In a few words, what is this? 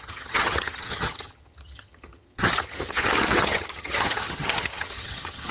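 bubble mailer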